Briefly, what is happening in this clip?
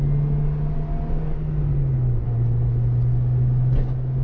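Acura RSX Type-S's 2.0-litre K20 four-cylinder cruising steadily, heard inside the cabin through a Yonaka catback exhaust. It makes a steady deep, low drone with no raspiness.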